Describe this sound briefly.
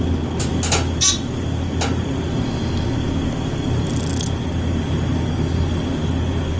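Dover hydraulic elevator car descending, with a steady low hum through the ride and a few faint clicks.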